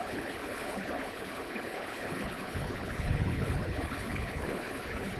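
Outdoor ambience with a steady airy hiss; from about halfway through, wind starts buffeting the microphone in low rumbling gusts, strongest a little before the end.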